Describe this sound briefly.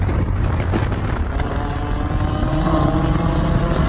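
Car engines running close by.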